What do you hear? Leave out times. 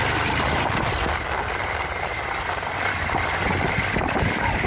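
A vehicle engine running steadily, its low hum shifting in pitch a few times, under a constant high drone.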